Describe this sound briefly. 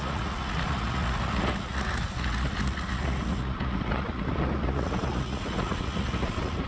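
Wind rushing over the microphone of a GoPro on a racing bicycle moving at about 25 to 28 mph: a loud, steady roar heaviest in the low end.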